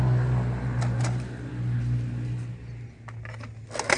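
Sharp plastic-and-metal clicks and clacks from a hand-pushed dibble fertilizer applicator as it is driven into the soil, a cluster of them near the end. Under them a steady low motor hum fades about three seconds in.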